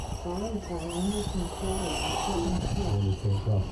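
A man's voice talking or laughing indistinctly, with faint steady high-pitched tones underneath.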